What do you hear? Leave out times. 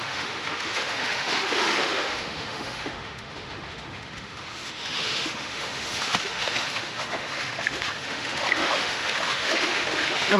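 Wind and waves at a rock jetty, a rough rushing noise that swells and eases, with faint, indistinct voices now and then.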